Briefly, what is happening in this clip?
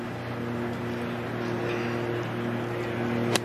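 A golf iron striking the ball from the fairway.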